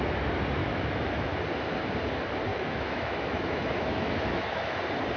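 Steady, even roar of a distant jet airliner's engines as it moves down the runway, blended with road traffic noise.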